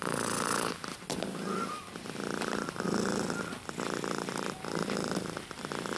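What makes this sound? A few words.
cat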